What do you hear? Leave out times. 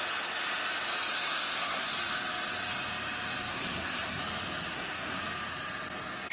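Vacuum cleaner running steadily over a car's interior, a rushing sound with a thin whine.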